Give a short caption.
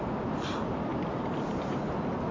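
Steady rumble of wind buffeting the microphone on an open river.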